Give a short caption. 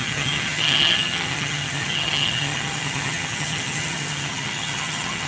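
Road traffic passing on a street.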